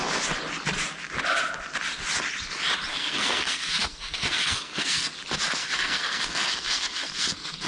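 Paper tissue rustling and crinkling as it is handled close to the microphone, with irregular crackles and scuffs.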